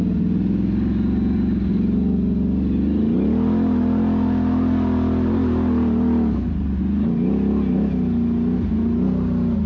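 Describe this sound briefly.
ATV engine running under way on a dirt trail, its revs rising and falling again and again with the throttle.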